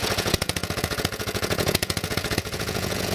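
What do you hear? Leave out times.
Lombardini LAP 490 single-cylinder engine of a BCS 20000 motor mower running, with a rapid, even train of sharp exhaust pops.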